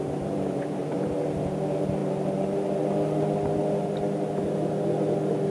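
A boat motor running at a steady speed, giving an even hum that holds one pitch.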